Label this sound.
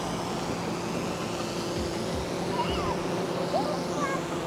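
drone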